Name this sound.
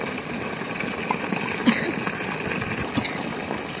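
water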